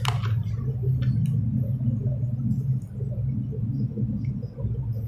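Paper rustling as a book's pages are handled close to a handheld microphone: a short rustle near the start and two lighter ones about a second in, over a steady low hum.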